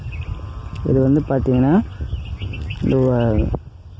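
A man speaking in two short phrases, with a single sharp click near the end.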